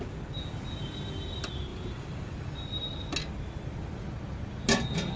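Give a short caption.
A metal ladle clatters against a large aluminium curry pot as curry is served.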